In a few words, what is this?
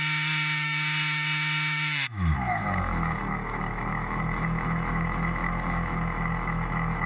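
aircraft engine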